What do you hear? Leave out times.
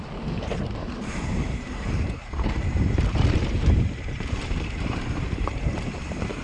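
Wind rushing over a GoPro action camera's microphone on a mountain bike running fast down a dirt trail, surging and easing in gusts, with the bike's tyres on dirt and frequent rattles and knocks over bumps.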